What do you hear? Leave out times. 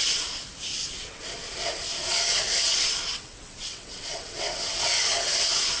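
Ink pen drawing long sweeping strokes across paper.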